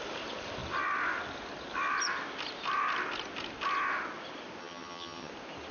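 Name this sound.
crow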